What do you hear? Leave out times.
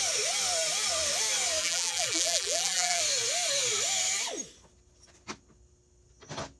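Angle grinder with a thin cut-off wheel cutting through a small piece of steel held in a bench vise; the grinder's whine sags and wavers under load as the wheel bites.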